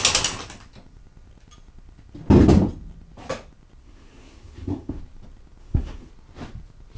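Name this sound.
power ratchet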